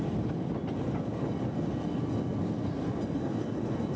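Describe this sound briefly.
Park steam train running, heard from an open passenger carriage: a steady rumble and clatter of the wheels on the rails.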